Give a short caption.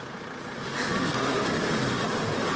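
Volvo XC70 D5's five-cylinder turbodiesel revving hard as the car strains to climb out of a shallow stream onto rocks, at the limit of its all-wheel-drive traction.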